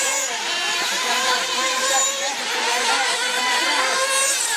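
Several nitro RC buggy engines, small two-stroke glow engines, running together, their overlapping buzz rising and falling in pitch as the cars accelerate and brake around the track.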